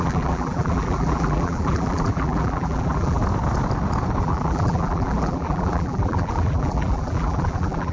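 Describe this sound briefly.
A 2006 Mini Cooper S driving along a winding road, heard through a hood-mounted camera.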